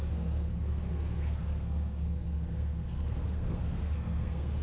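Passenger ferry's engine running with a steady low rumble and hum.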